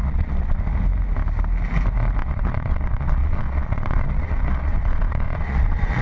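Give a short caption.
Enduro stock car's engine running under race load, heard from inside the car over steady road and wind noise, with other race cars running close by.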